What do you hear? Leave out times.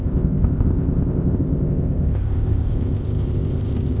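Rotax engine and propeller of a RANS S-7S light taildragger running steadily in flight, a dense low drone.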